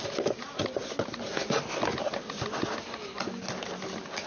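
Cardboard box being handled on a table: a series of irregular knocks, taps and rustles, the sharpest about half a second in.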